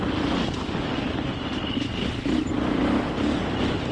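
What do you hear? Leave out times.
Husqvarna FE 350 enduro bike's single-cylinder four-stroke engine ridden hard, the throttle opening and closing constantly so the engine note keeps rising and falling, with a few brief drops as it comes off the gas. Short knocks and clatter from the bike over rough ground run through it.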